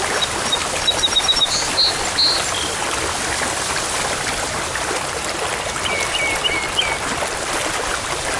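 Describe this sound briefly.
Steady wash of sea water with birdsong laid over it.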